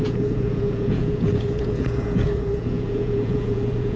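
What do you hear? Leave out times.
Amtrak Cascades passenger train running across a steel truss rail bridge: a steady rumble with a constant hum, broken by a few sharp knocks.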